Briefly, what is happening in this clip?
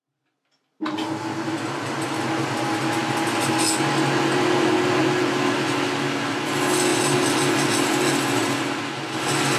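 Boxford metal lathe running and taking a facing cut on a metal workpiece, a steady machine hum with the hiss of the cutting tool.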